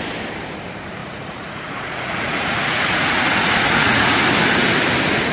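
Heavy storm surf breaking and washing up a pebble beach. The rush of water builds to its loudest about three and a half seconds in, then eases.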